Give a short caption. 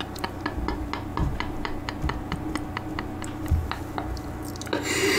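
A man's quiet, mostly silent laughter.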